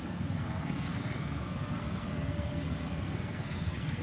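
Steady low outdoor rumble, with a few faint, high, falling squeaks about every two seconds.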